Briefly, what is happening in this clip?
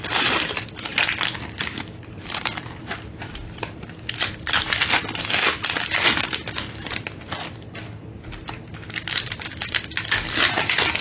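Foil wrappers of 2020-21 Donruss Optic basketball card packs crinkling and tearing as they are ripped open by hand, in irregular bursts of rustling.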